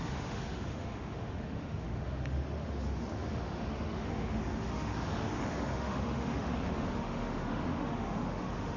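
Steady road traffic: cars driving through a street junction close by, a continuous rush of tyres and engines with a strong low rumble.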